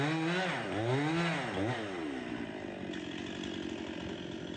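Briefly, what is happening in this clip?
Two-stroke chainsaw cutting into a stringybark trunk at high revs, the engine note wavering and dipping repeatedly as the bar loads up in the cut.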